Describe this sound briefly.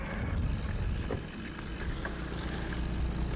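Wind buffeting the microphone and tyres rolling over a leaf-covered track while riding an e-mountain bike, a steady low rumble with occasional clicks and rattles from the bike.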